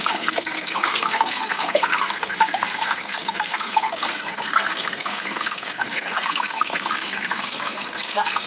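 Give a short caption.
Water steadily trickling and splashing down the steps of a small homemade thermocol (polystyrene) tabletop fountain onto wet pebbles, with a faint steady hum underneath.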